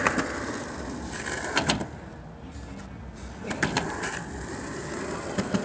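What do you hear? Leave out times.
Skateboard wheels rolling over concrete, with sharp clacks of the board at intervals.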